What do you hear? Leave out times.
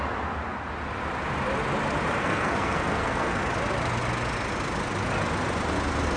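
Low rumble of a distant U-Bahn train on an elevated viaduct.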